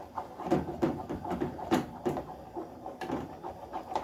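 A utensil scraping and knocking against the sides of an aluminium saucepan in quick, irregular strokes while stirring cream into a thick chocolate topping.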